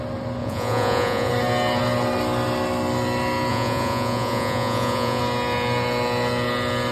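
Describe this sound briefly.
Oliver 4705 5 hp spindle shaper running at 7,000 RPM with a Freud raised-panel bit, cutting the edges of a red oak panel.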